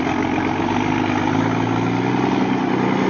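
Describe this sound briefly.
Mercedes-Benz Unimog's diesel engine running as the truck drives through muddy ruts.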